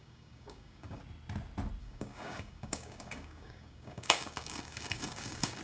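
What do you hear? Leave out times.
Plastic shrink-wrap being torn off a trading-card hobby box and crumpled in the hands.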